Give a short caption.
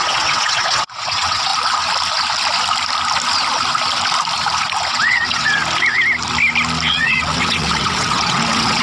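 Steady trickling, running water like a stream.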